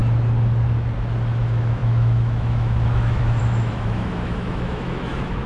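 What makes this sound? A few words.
street traffic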